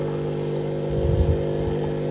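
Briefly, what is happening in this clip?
A small electric appliance running with a steady hum and low buzz.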